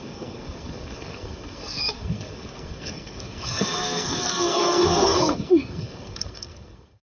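Cordless drill driving screws into the shed roof: a short whir about one and a half seconds in, then a steady two-second run from about three and a half seconds in, followed by a single sharp knock.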